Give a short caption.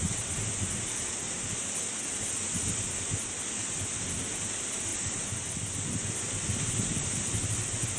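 Small mountain waterfall pouring off a rock ledge: a steady rushing of falling water.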